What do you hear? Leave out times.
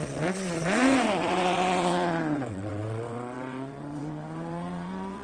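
Rally cars launching from a start line, one after the other. A car idles.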